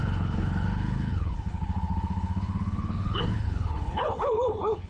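A motorcycle tricycle's small engine runs and revs as it pulls away, its whine rising, dropping about one and a half seconds in, then climbing again. Near the end comes a short, wavering animal cry.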